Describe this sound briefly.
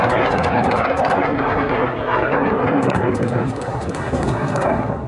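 Eurofighter Typhoon fast jet passing overhead, its twin turbofan engines giving loud jet noise.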